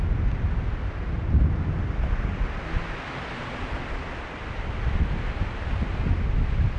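Sea surf washing over a rocky shore, mixed with wind buffeting the phone's microphone in gusty low rumbles. The hiss of the surf swells about halfway through.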